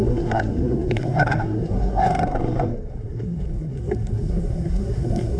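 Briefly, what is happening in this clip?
Cyclocross bike ridden at race pace off-road: a steady, loud rumble of wind and rattling on the microphone.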